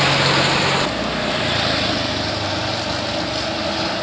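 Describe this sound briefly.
Truck diesel engines running as the trucks pass.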